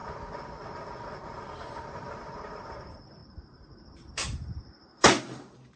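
A 20-inch AR-15 rifle fires a single shot of 55-grain ammunition, a loud sharp crack about five seconds in. A quieter bang comes just under a second before it. A steady low hum fades out over the first few seconds.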